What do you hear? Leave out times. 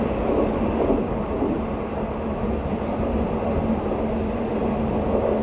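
Steady running noise of the Twilight Express sleeper train at speed, heard from inside a passenger coach: a continuous wheel-on-rail rumble with an even low hum. It starts abruptly just after the opening.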